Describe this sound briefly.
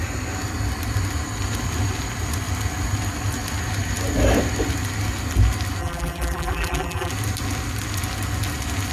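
Gas stove burner running with a steady low rumble under a frying pan of cooking batter.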